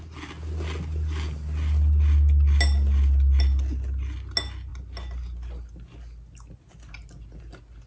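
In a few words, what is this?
chewing cereal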